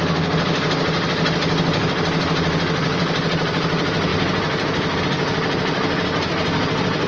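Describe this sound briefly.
Engine of a concrete mixer-cum-lift machine running steadily under load, driving the mixing drum and hoist.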